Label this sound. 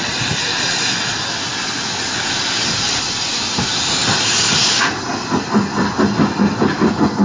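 steam locomotive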